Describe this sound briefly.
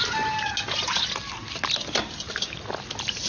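Water poured from a steel vessel into a steel bowl and sloshed around as chunks of goat offal are washed by hand.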